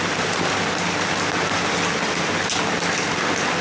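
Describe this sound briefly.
Light rain falling on standing water and broad banana leaves: a steady hiss with scattered sharp drips and taps.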